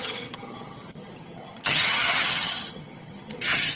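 Toy RC car's small electric drive motor and gears whirring in short bursts as its wheels spin off the ground. One burst fades out in the first half-second, another comes about two seconds in and lasts about a second, and two brief ones come near the end.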